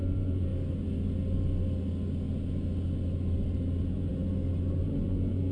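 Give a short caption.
Cat 324D long-reach excavator's C7 diesel engine and hydraulics running steadily under working load, heard from inside the cab, as the machine digs, swings and dumps mud.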